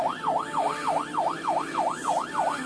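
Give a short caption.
Police car siren on a fast yelp.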